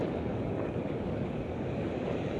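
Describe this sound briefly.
Steady rush of wind on the microphone of a camera riding a bicycle, mixed with road traffic.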